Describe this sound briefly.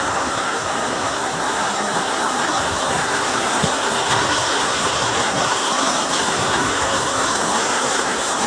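Small forest stream splashing down little cascades over rocks.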